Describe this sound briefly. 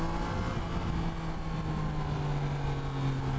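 Triumph Trident 660's three-cylinder engine under way, its note rising and falling several times with throttle and gear changes.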